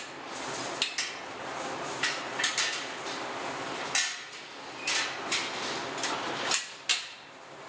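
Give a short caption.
Galvanized steel sow-stall gates and bars clanking as sows push in and out of the stalls: a dozen or so sharp, irregular metal knocks over a steady rushing barn noise.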